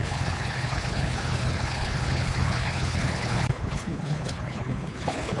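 A vehicle engine running slowly with a steady low hum, which cuts off abruptly about three and a half seconds in. After it comes a quieter outdoor background with a few faint knocks.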